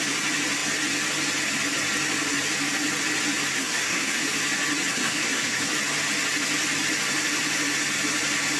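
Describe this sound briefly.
Band sawmill running steadily with an even mechanical hum and hiss.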